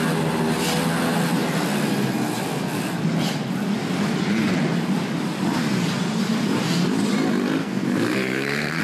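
Small dirt bike engines revving up and down as the bikes race over the jumps, the pitch rising and falling again and again every second or so, with more than one bike heard at once. The sound echoes inside a large arena.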